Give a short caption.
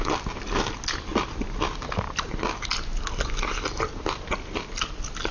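A person biting and chewing a fried chicken drumstick close to a clip-on microphone: soft crunches and mouth sounds.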